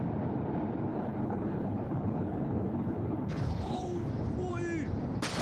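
A steady loud rumble with a person crying out about three and a half seconds in, then the blast wave of a huge port explosion reaches the phone: a sudden, very loud wall of noise near the end as the phone is knocked about.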